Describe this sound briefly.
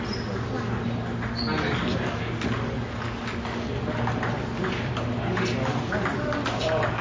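Table tennis balls clicking off paddles and tables, irregular strikes from rallies at several tables at once, over a steady low hum.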